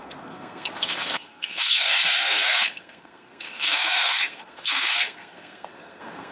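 Aerosol can of Saphir Super Invulner protector spray hissing in bursts as it is sprayed onto a leather sneaker. There is a faint short puff a little after half a second in, then a spray about a second long, and two shorter ones around three and a half and four and a half seconds in.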